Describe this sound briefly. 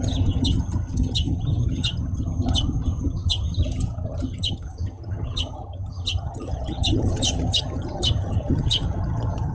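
Small birds chirping.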